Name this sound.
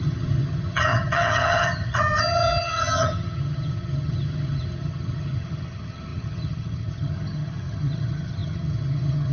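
rooster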